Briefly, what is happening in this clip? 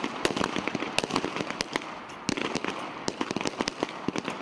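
Pistol gunfire from a line of shooters firing at once: many sharp shots overlap into a dense, continuous crackle.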